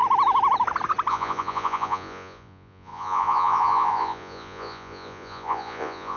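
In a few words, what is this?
animal calls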